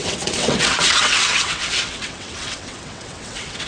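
Stiff kraft-paper pattern sheet rustling and sliding under the hands, a hissy rustle loudest about a second in, with a few light taps before it fades.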